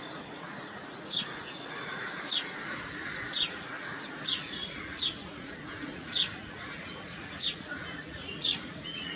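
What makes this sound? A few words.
bird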